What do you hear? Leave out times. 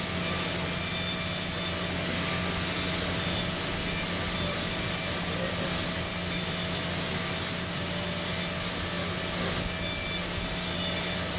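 High-speed dental handpiece running with an inverted cone diamond point, grinding into an ivorine typodont molar to smooth the pulpal floor and make the buccal and lingual walls converge.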